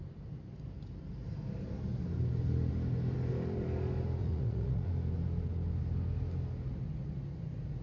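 A car driving past, its low engine rumble swelling about one and a half seconds in, holding for a few seconds and fading away near the end.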